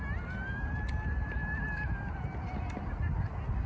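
A single long, high-pitched, nasal vocal squeal from a woman, lasting about two seconds and sagging slightly in pitch at the end, over a low rumble of wind on the microphone.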